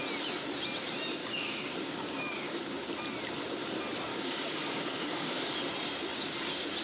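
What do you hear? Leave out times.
Outdoor ambience.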